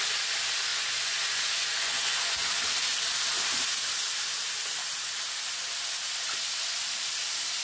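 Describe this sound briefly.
Boiled pork chunks, potatoes and carrots sizzling in a hot wok, a steady hiss, with a few faint knocks of a metal spoon stirring.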